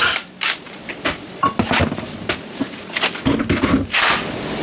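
Irregular clicks, knocks and scrapes as a removed car wheel and tyre is handled and shifted on a concrete floor, with a duller knock about three and a half seconds in and a sharp click just after four seconds.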